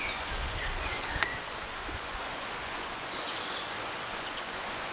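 Outdoor ambience: a steady hiss of background noise with a few short, high bird chirps near the end and a single sharp click about one and a half seconds in.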